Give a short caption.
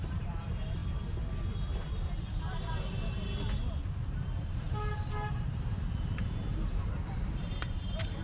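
Busy street ambience.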